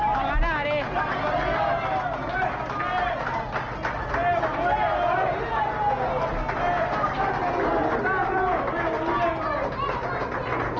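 Men's voices shouting and talking, words unclear, with no other distinct sound.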